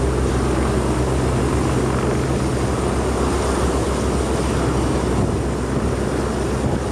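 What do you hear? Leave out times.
Helicopter lifting off a helipad and hovering, its rotors and turbine engines running loudly and steadily, with a low rotor beat under a thin high whine.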